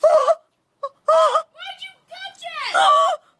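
A woman's string of short, high-pitched cries and wails, the longest near the end: she is in pain after catching a hard-thrown piece of bread that tore her fingernail.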